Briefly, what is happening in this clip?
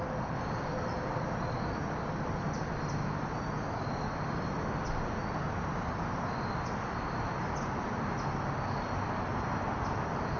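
Small birds chirping repeatedly in short high notes over a steady low rumble of outdoor ambient noise.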